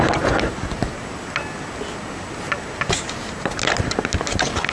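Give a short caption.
Hands handling a clear plastic retail display box: irregular clicks and taps of hard plastic with short rustling scrapes, a few of them louder.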